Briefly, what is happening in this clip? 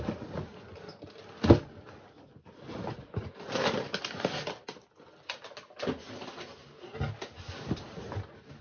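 Cardboard subscription box being opened and unpacked: the lid and cardboard inserts are handled and the packing inside rustles and crinkles in uneven bursts.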